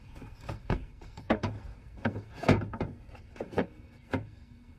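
About a dozen irregular knocks and clunks as a battery tray is set into a pickup's engine bay and shifted into position against the fender, the loudest near the middle.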